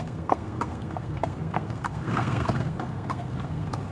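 A horse's hooves clip-clopping at an even walking pace, about three strikes a second, heard faintly.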